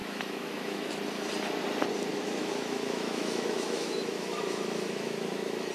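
A steady, low engine hum that grows louder about one and a half seconds in and eases off near the end, with a few faint clicks.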